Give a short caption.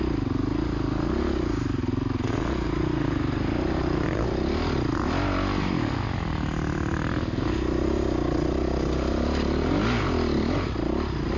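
Dirt bike engine revving up and down constantly under load as it climbs a rough, rocky trail, with clattering and scraping knocks from stones and brush.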